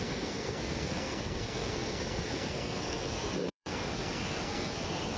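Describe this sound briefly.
Heavy storm surf from a typhoon swell breaking on the beach, a steady rush of waves with wind on the microphone.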